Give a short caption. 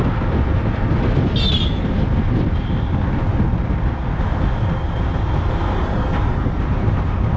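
Steady rumble of a vehicle on the move, running evenly.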